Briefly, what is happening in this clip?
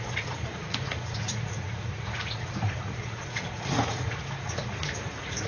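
Boiled potatoes being picked off a perforated steamer tray and dropped in one at a time, making soft, wet knocks.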